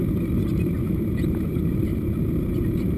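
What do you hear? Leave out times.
Jet engine and airflow noise inside the cabin of a Ryanair Boeing 737-800 climbing after take-off: a steady low rumble that slowly gets a little quieter.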